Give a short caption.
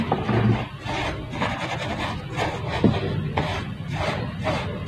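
Paintbrush rubbing paint onto a wooden stair railing in repeated short strokes, faint.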